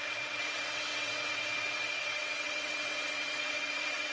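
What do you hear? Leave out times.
Busellato Supereasy CNC router running.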